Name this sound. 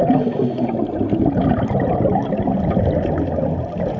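underwater bubbles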